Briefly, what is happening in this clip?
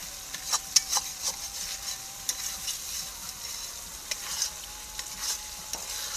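Ground spice paste sizzling in a hot pan as it is fried down (the koshano stage of a curry).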